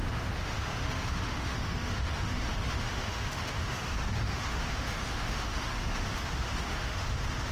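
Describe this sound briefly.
Steady rain falling.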